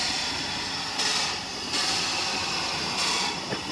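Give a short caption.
Stroudley A1X 'Terrier' 0-6-0 tank locomotive working slowly under steam.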